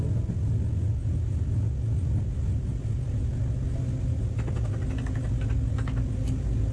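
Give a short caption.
A machine running steadily with a low rumble.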